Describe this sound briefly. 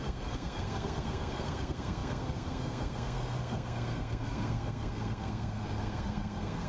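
Motorcycle engine running at road speed with heavy wind rush on the bike-mounted camera's microphone.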